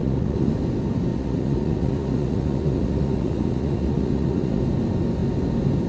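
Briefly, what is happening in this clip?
Steady drone inside the cabin of an Airbus A320neo, from its Pratt & Whitney PW1127G geared turbofan engines and the rushing air, with a faint steady whine above it.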